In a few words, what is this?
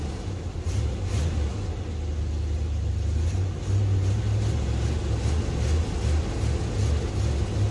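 van engine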